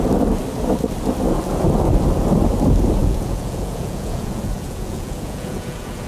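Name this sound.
thunderstorm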